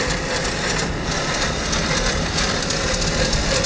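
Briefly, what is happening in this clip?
1:10 scale RC4WD Gelande crawler's electric motor and geartrain whining as it crawls over dirt and rocks, the pitch rising and falling with the throttle, over a steady hiss.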